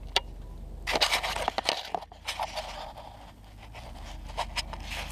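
Handling noise on an action camera in its plastic case as it is grabbed and turned: scrapes, rustles and sharp knocks, busiest from about one to three seconds in, over a steady low rumble.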